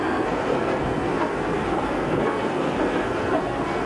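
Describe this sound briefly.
Steam train with wooden passenger carriages rolling past over a bridge, a steady rumble and clatter of wheels on rails.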